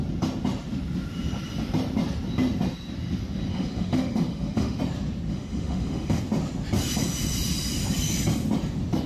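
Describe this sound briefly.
Thameslink Class 700 electric multiple unit running on the track, with a steady low rumble and frequent clicking of wheels over rail joints.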